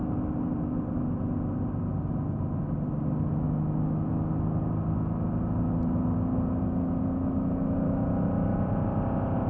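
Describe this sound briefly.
Pontiac Fiero's engine heard from inside the cabin, running hard under load on a racetrack.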